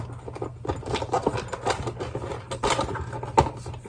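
Plastic fishing tackle boxes and lures being handled: scattered light clicks and knocks, with a couple of louder ones a little after halfway.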